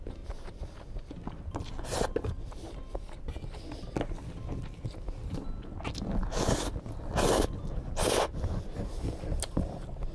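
Close-miked eating of stir-fried noodles: soft chewing and mouth sounds, with a few loud, short bursts of mouth noise, the loudest about seven and a half and eight and a half seconds in.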